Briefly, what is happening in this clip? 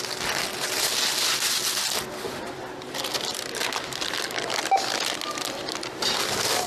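Plastic shopping bags rustling and crinkling as items are handled and bagged at a store checkout.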